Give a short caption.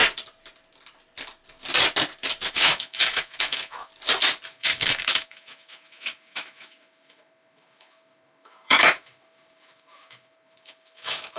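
Handling noise from gloved hands working a cardboard trading-card hanger box and a plastic card holder.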